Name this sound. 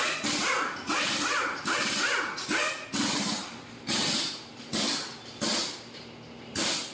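air tool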